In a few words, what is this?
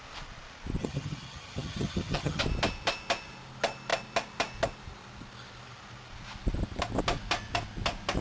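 rubber mallet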